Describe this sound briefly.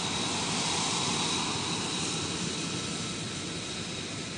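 F-35B's F135 turbofan jet engine at taxi power.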